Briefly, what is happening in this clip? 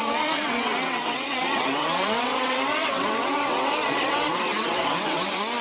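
Several 1:5-scale petrol RC cars racing at once, their small two-stroke engines overlapping and revving up and down continuously as they accelerate and brake.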